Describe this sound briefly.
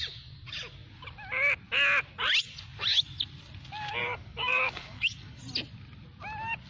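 Baby long-tailed macaque crying: many short, high-pitched squealing calls that rise and fall in pitch, coming in quick runs, with sharp clicks between them.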